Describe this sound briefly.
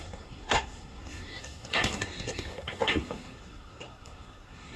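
Hard plastic parts of a Tefal steam generator iron's housing clicking and knocking as they are handled and pressed together: about seven sharp clicks spread out.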